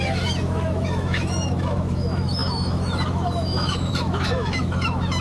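A flock of seagulls calling, many short overlapping cries, over a steady low hum.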